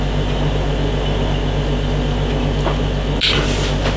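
A man takes a quiet sip of beer from a glass over a low, steady hum. About three and a half seconds in there is one short, sharp mouth click after the swallow.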